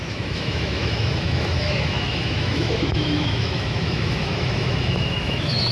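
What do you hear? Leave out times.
Steady low background rumble, like traffic, with a few faint bird chirps.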